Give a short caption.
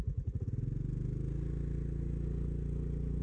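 Motorcycle engine idling with a steady rapid pulse.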